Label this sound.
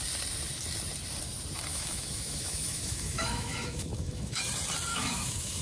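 burger sizzle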